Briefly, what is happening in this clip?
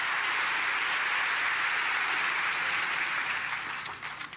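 Audience applause in a large hall, swelling up, holding steady.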